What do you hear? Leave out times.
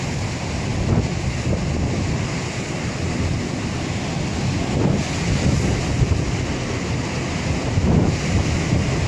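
Hurricane wind and heavy rain: a steady, loud rush of noise with wind buffeting the microphone.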